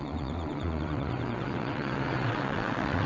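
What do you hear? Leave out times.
Passing road vehicles, each rising and fading over a low rumble.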